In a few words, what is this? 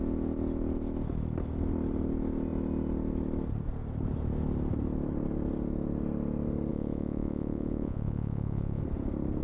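motorcycle exhaust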